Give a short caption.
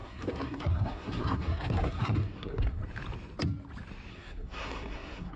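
Knocks and clatter of gear being handled aboard a small moored boat, with a hinged seat being lifted and things moved about.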